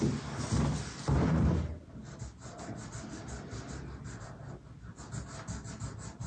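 Marker scratching on paper in quick short strokes as a child colours in a shape, with a brief louder rustle about a second in.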